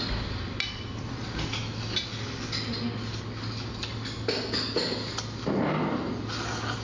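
Close-up eating sounds: chewing and mouth noises on boiled sheep's head meat, with many short clicks and clinks as fingers and bone knock against a stainless steel bowl while the meat is torn off the skull. A steady low hum runs underneath.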